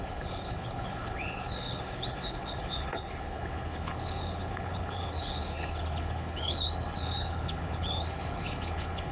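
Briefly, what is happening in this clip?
Young bald eagle calling from the nest: a long, irregular run of short, high chirps and whistling squeals over a steady low background rumble.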